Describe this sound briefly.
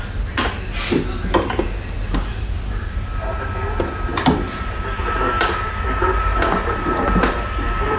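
1926 Freshman Masterpiece battery radio being tuned between stations.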